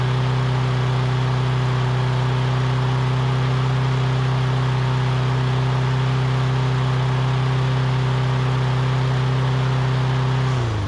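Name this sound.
lawn mower engine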